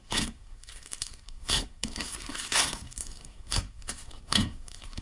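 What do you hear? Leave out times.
Hands squishing and kneading slime.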